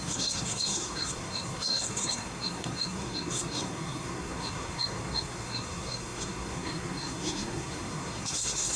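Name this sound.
animal calls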